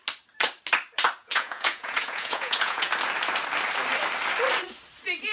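Hand clapping: a few separate claps about three a second, then quickening into fast clapping that runs together for about three seconds and stops, with laughter near the end.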